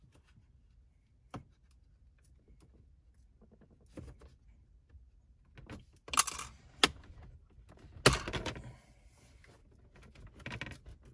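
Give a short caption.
Plastic centre-console trim of a 2015 Acura TLX being pried loose with a small pry tool and by hand. It gives scattered sharp clicks, knocks and snaps as the panel and its clips come free, with quiet stretches between.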